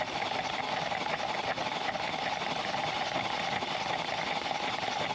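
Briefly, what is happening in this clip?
Starter cranking the Kia Rio's 1.6-litre four-cylinder with its spark plugs out, the engine spinning freely and evenly with no compression while water sprays out of the open plug holes: clearing water from a hydrolocked engine.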